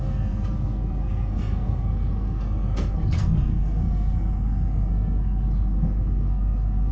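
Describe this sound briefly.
AVG Stadtbahn tram-train running along the track, heard from the driver's cab.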